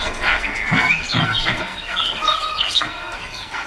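Birds chirping and whistling, many short quick notes that slide in pitch, with a couple of soft low thuds about a second in.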